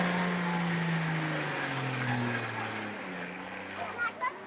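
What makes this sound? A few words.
engine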